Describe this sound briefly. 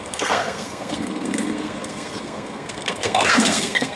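Fuel draining and dripping from an engine fuel filter bowl into a bucket as the bowl comes off.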